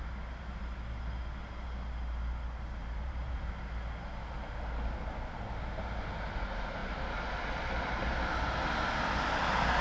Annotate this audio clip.
Soundscapes > Urban
Tascam DR680 Mk2 and two Audio-Technica U851